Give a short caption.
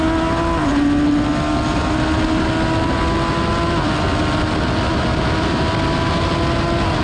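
Race car engine running hard under steady wind and road noise.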